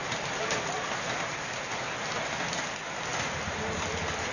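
Steady rain falling on roofs and pavement, with single drops ticking now and then.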